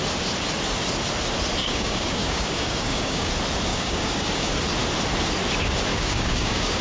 Rueisuei Township, Hualien County - Birds singing
Traffic Sound, Birds singing
Zoom H2n MS+XY